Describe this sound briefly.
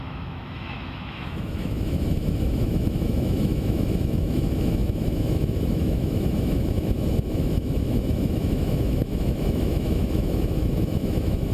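Loud wind and water rush from a 2004 Seaswirl 2101 Striper under way, with the drone of its Yamaha 150 HP V6 outboard showing through.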